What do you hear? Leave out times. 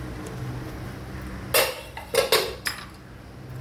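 Stainless-steel pressure cooker and utensils clanking.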